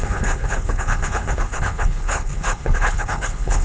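Pastel pencil scratching over paper in quick short strokes, several a second, as colour is worked into the drawing.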